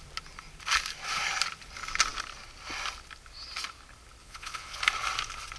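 A person crawling through a crawl space: body, clothes and hands rustling and scraping over the ground, in uneven spurts with short pauses.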